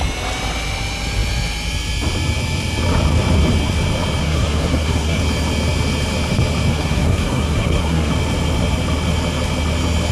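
Fishing boat's engine running steadily, a constant low hum with a thin high whine above it.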